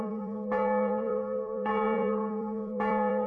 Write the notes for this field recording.
The Bonlez bell manually ringed in the tower. It's a very poor system and dirty place. This is not ringed frequently, unfortunately.